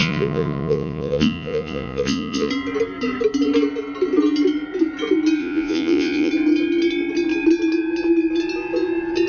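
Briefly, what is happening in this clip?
A row of large metal cowbells hung from a wooden beam by leather straps, rung by hand, clanging and ringing over one another without a break.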